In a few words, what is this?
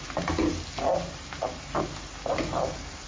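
stirring pan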